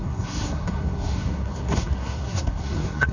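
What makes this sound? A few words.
model railway track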